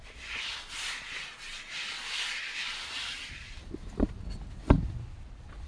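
Hands spreading flour across a wooden board, a dry rubbing hiss for about three seconds. It is followed by two sharp knocks, the second louder, as dough is pulled out of a stainless steel bowl.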